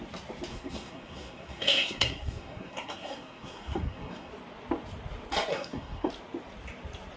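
Clinks and clatter of dishes being handled during a meal, a scatter of small knocks with louder clatters about one and a half seconds in and again about five and a half seconds in.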